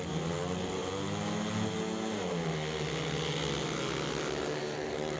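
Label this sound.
motorcycle engines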